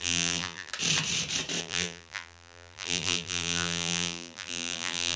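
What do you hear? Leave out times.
Tiny electric motor and gear train of a 1:60 micro RC car whirring in bursts as the throttle is pressed and released, about five bursts with short gaps.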